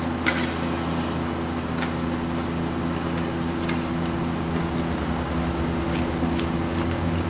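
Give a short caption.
Steady hum of a rolled-ice-cream cold-plate machine's refrigeration unit, with a few sharp clicks and light scrapes of metal spatulas on the frozen steel plate as the ice cream base is spread flat.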